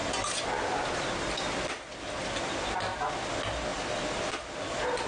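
A metal spoon tossing a corn salad in a stainless steel bowl: scraping with irregular clinks of spoon on bowl, one louder clink about three seconds in.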